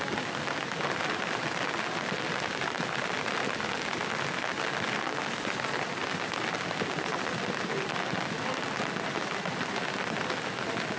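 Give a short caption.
Steady rain falling: an even hiss made up of many small drops hitting.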